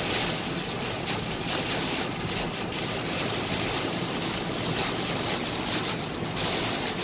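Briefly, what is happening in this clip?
Heavy downpour pelting a moving car's roof and windshield, heard inside the cabin: a steady, dense rushing noise of rain and wet road.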